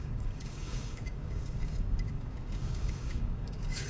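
Light clicks and scrapes of a generator engine's oil dipstick being handled in and out of its tube, over a steady low rumble.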